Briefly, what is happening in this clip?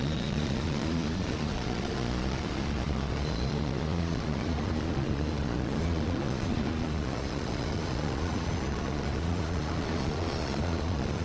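Electric street trams on a city track.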